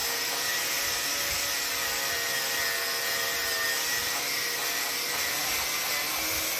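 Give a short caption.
Handheld grinder running steadily with a strip disc pressed against a wheel rim, stripping old clear coat and corrosion off the metal: a continuous motor whine over the scuffing of the disc on the rim.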